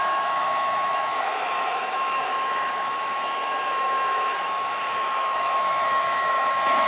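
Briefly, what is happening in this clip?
Handheld blow dryer blowing steadily with a high whine, heat-shrinking plastic wrap around a gift tray.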